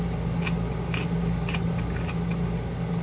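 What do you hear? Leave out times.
A steady low machine hum, like an air conditioner running, with scattered faint clicks and smacks of someone chewing a piece of jalapeno close to the microphone.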